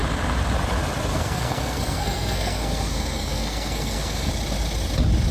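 White delivery van's engine idling close by with a steady low rumble. Near the end comes one loud thud, its door being slammed shut.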